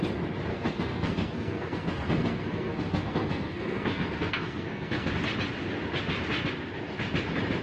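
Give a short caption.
Long goods train of covered freight wagons rolling past at speed: a steady loud rumble with a repeated clickety-clack of wheels over the rail joints.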